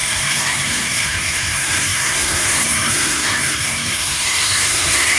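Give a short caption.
Angle grinder running under load against the fiberglass edge of a cut-out opening in a bus wall, grinding it back. Its steady whine sags in pitch and recovers several times as the disc bites in and eases off.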